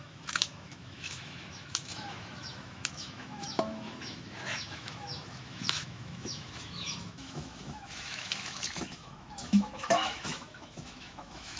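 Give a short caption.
Hands handling cut water hyacinth flowers and stems in a metal bowl and colander, with scattered light rustles and knocks.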